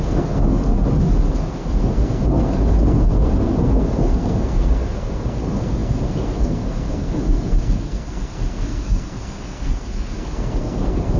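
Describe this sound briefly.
Heavy rain falling steadily, with thunder rumbling low underneath.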